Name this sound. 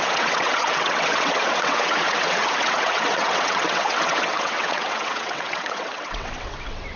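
waterfall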